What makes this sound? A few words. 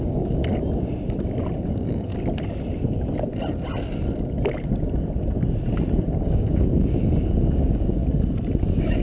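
wind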